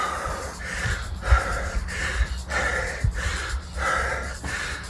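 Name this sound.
breathing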